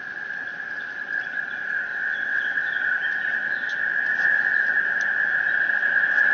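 Recorded outdoor field recording played back: a steady high-pitched drone that grows gradually louder, with faint scattered clicks.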